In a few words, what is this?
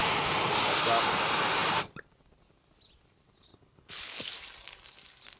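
blowtorch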